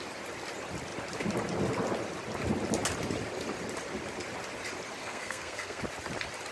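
Steady rain pouring down onto a wooden deck and the porch roof overhead, with a few sharp taps standing out, the clearest about three seconds in.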